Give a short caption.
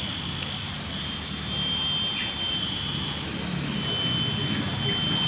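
Insects calling from the pond-side vegetation: several steady high-pitched tones that overlap and swell in and out.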